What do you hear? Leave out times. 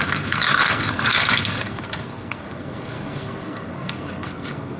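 Plastic packaging crinkling and rustling as it is handled.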